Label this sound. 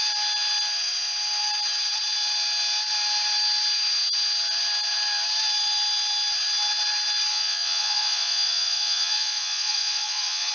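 power sander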